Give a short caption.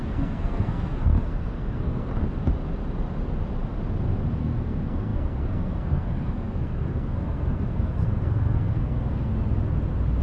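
City street traffic noise.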